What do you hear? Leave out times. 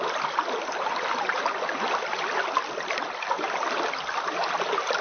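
River water flowing steadily: an even, continuous rush of running water.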